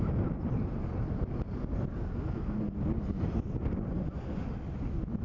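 Wind buffeting the microphone on a sailboat under sail, a steady low rumble with water rushing and slapping along the hull beneath it.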